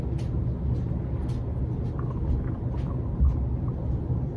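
Puppy chewing on marrowbone dog treats: faint scattered crunches and clicks over a steady low rumble, with one dull thump about three and a half seconds in.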